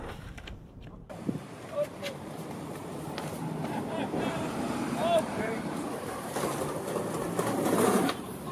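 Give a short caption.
Skateboard wheels rolling on concrete, with the sharp clacks of the board being popped and landed several times.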